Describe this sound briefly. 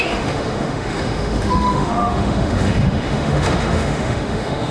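Small remote-control car running across an obstacle course.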